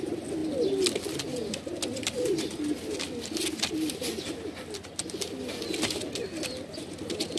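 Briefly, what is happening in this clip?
Several domestic pigeons cooing over one another, with frequent light clicks and taps mixed in.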